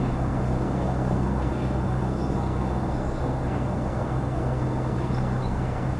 Rue Michaulane, Précy-sur-Oise, France - Bird ambiance at noon
Backyard bird ambiance at noon.
(Zoom H5 + Rode M5 MP)
France métropolitaine, France, 10 January 2022